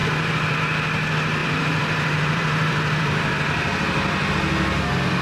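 Farm tractor engine running under load as it hauls the safari trailer up a hill; its note changes about three and a half seconds in.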